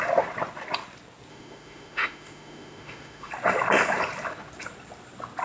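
Water sloshing and splashing as a border collie swims across a pond, coming in bursts with quiet gaps between.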